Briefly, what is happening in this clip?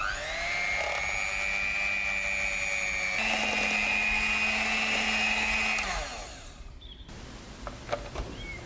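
Electric hand mixer whipping chocolate cream in a glass jug.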